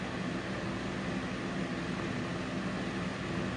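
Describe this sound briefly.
Steady hum and whir of a running motor, like a room fan or air conditioner, with an even hiss and no other events.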